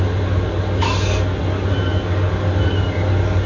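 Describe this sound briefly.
Toilet in a Metro-North M7 railcar restroom flushing.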